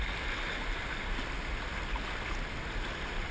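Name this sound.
river rapid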